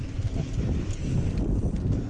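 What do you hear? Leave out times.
Wind buffeting an action camera's microphone as a Kona Honzo ST hardtail mountain bike rolls fast down dirt singletrack. The knobby tyres hiss over the trail, with scattered clicks and knocks from the bike over the bumps.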